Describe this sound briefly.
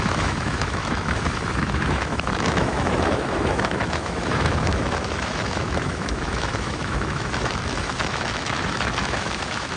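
Motorboat under way: a steady rush of churning wake and spray, with wind on the microphone.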